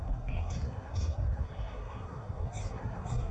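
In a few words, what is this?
animal call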